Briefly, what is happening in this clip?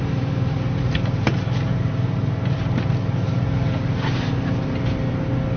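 A steady low mechanical hum, like a running engine or motor.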